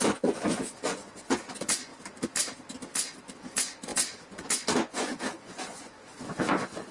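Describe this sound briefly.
Wooden boards and parts being handled and set down on a workbench, making knocks and clatter.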